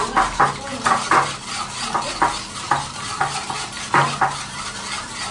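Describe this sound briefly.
Wire balloon whisk beating eggs and sugar in a glass bowl.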